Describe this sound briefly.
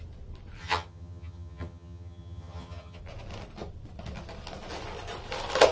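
Latex modelling balloons being handled and twisted by hand: irregular rubbing and squeaking in bursts.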